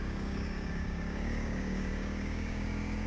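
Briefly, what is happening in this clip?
Honda CRF trail bike's single-cylinder four-stroke engine ridden hard, its pitch rising and falling again and again as it revs up and shifts, with steady wind noise on the microphone.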